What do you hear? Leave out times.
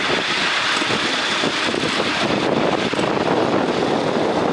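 Miniature railway train running along its track with a passenger aboard: a steady rushing rumble of wheels on rail.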